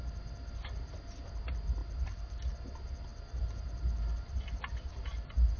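Outdoor microphone rumbling with wind, with a few scattered light clicks.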